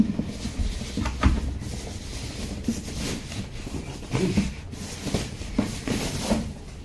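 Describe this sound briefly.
Rustling and scraping of a white packing sleeve being pulled off a Numark PT01 Scratch portable turntable, with scattered light clicks and knocks as the unit is handled and set down.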